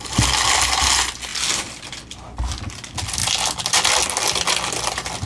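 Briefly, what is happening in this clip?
Foil Panini Select card-pack wrappers crinkling and tearing open, in repeated rustling bursts, with small clicks and slides of a stack of trading cards being handled in between.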